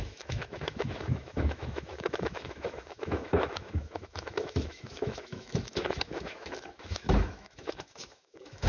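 Handling noise from a phone being jostled close to the microphone: a string of irregular knocks and thumps over a wooden floor, with a louder thump about seven seconds in and another near the end.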